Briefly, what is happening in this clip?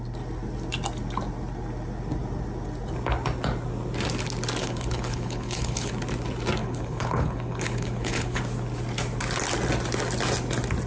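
Kitchen cooking sounds: boiled eggshells cracking and being peeled, a plastic bag crinkling as rice cakes are tipped into a pot of tteokbokki sauce, and the sauce simmering.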